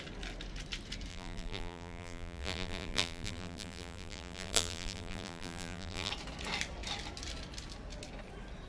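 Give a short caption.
Cats crunching dry kibble: an irregular run of crisp clicks and crackles.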